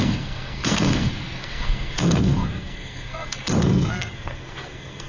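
Four shotgun shots fired at geese overhead, spaced a second or so apart, each with an echoing tail. Faint goose honks are heard between the shots.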